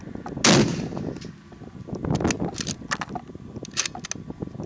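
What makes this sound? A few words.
rifle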